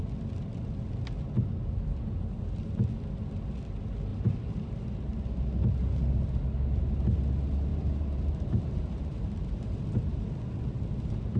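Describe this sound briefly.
Car cabin on a wet road: steady low road and engine rumble, with the windshield wipers sweeping and scattered sharp ticks of rain and wiper strokes.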